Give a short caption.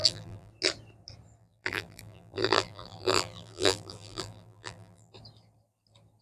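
Close-up chewing and biting of crisp vegetables, irregular crunches with short pauses between mouthfuls.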